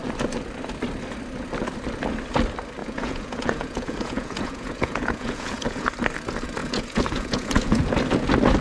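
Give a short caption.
Electric mountain bike riding over a rocky dirt trail: tyres crunching and rolling over stones under a steady rushing noise, with frequent sharp clicks and rattles from the bike hitting rocks.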